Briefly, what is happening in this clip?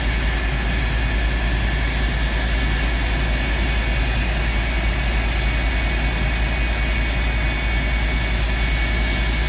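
Canadair CF-104D Starfighter's J79 turbojet running steadily at ground idle: a constant high whine over a heavy low rumble.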